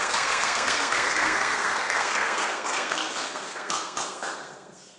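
Audience applauding: many people clapping together, loud at first and fading out over the last couple of seconds.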